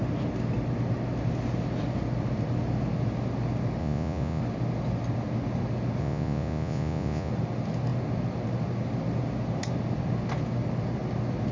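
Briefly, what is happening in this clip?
Steady running noise of a Kyushu Shinkansen train heard inside the passenger cabin as it pulls into Shin-Tosu station to stop: a low, even hum over rumble.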